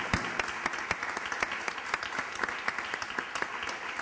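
Audience applauding, with one person's louder claps standing out close to the microphone.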